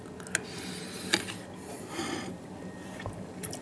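An opened tin can of sprats being handled on a plate: two light metallic clicks, about half a second and about one and a third seconds in, with short scraping rubs.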